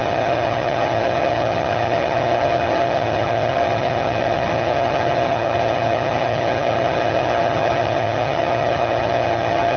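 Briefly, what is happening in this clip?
Metal lathe running, its spindle turning a tractor steering joint while the tool cuts back the worn, pitted seal surface.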